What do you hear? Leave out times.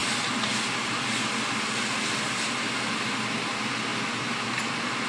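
Chicken pieces and garlic sizzling in sauce in a nonstick frying pan: a steady hiss with a few faint crackles, over a steady low hum.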